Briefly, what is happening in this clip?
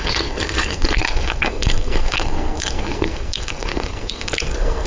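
Close-miked chewing of cheesy spaghetti bolognese: a run of small wet mouth clicks.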